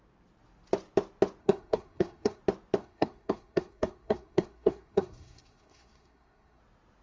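Plastic bottle of paint shaken hard by hand, its contents knocking against the ends in a steady run of about seventeen sharp knocks, about four a second, ending a little after five seconds in with a few weaker ones.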